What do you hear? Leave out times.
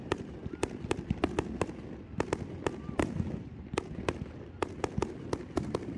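Fireworks going off in a dense, continuous run of crackling bangs, with voices underneath.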